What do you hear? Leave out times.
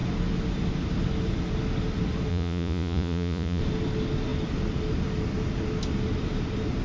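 Cabin noise of a Boeing 777-200ER taxiing, its Rolls-Royce Trent 800 engines at low taxi thrust: a steady rumble with a constant hum tone through it.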